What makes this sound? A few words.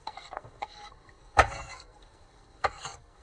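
kitchen utensils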